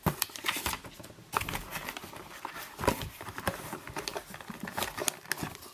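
Unboxing sounds from a cardboard box and plastic wrapping: irregular clicks, taps and crinkly rustles as a plastic-sleeved audio interface is lifted out of its box.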